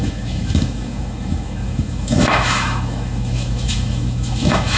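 A kitchen knife cutting small tomatoes on a thin plastic cutting board: four separate sharp knocks of the blade on the board, the loudest about halfway through.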